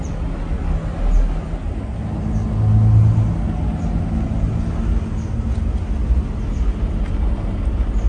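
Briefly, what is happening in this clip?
Panasonic inverter split air conditioner's outdoor unit (CU-S10NKP) running: a steady low compressor hum under the whoosh of its condenser fan.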